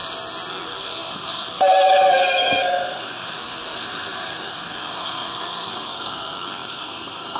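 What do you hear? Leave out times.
Battery-powered electric toothbrush buzzing steadily while a capuchin monkey holds it to his mouth.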